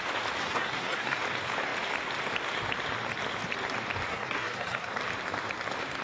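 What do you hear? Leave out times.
Theatre audience applauding: steady clapping of many hands.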